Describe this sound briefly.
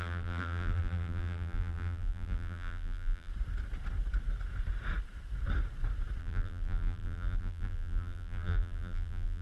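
Gusty wind buffeting the camera microphone in a rumbling, uneven roar, with a fainter steady whine running underneath.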